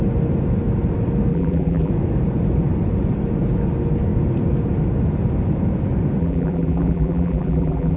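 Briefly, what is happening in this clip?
Airliner cabin noise heard from a window seat during the landing: a steady, loud rush of engines and airflow, heaviest in the low range, with a faint steady hum.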